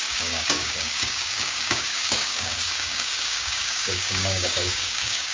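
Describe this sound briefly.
Chicken breast pieces sizzling as they fry in olive oil in a frying pan, stirred with a utensil that clicks against the pan a few times.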